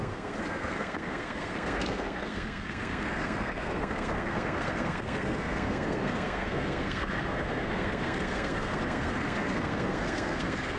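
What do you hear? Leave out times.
Wind rushing over the microphone and tyre rumble from an electric mountain bike riding downhill, with a few knocks from bumps in the trail.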